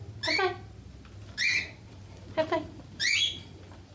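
Guinea pig giving two short, high-pitched squeaks, one about a third of the way in and one near the end.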